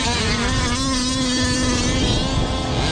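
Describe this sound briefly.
Radio-controlled basher cars' motors running, their pitch swinging up and down with the throttle over a steadier drone.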